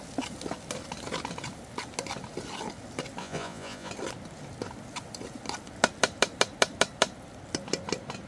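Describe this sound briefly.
Food frying and being stirred in an aluminium pot on a portable gas burner.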